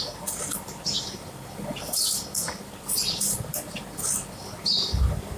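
Knife slicing through a ripe tomato held in the hand: a run of short, faint, wet cutting and squishing noises, with a dull thump a little after four and a half seconds in.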